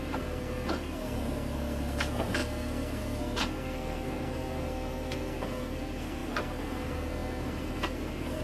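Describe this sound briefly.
Kubota KX-91 mini excavator's diesel engine running steadily, its hydraulic pitch shifting as the thumb and tilt bucket are worked through the auxiliary diverter circuit.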